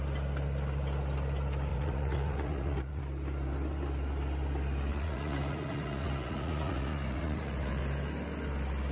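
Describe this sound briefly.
Sany SY75C excavator's diesel engine running steadily while the arm and bucket are worked.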